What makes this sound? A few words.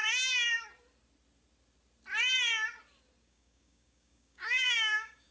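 cat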